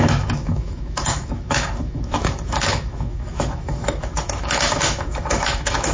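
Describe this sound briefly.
Irregular light clicks and taps of small hardware and fingertips against a plastic kayak hull, as a padeye's screw and well nut are started by hand.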